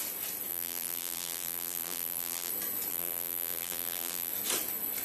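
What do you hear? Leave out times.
Light scattered clicks and taps of a metal fiber network module being handled and slid into the network module slot of a Cisco 9200 switch.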